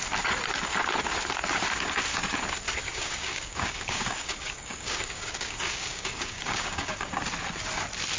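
Clear plastic gloves and a plastic stand-up pouch crinkling as handfuls of crisp fried instant noodles are packed in, with the brittle noodles crackling and clicking against each other in irregular bursts.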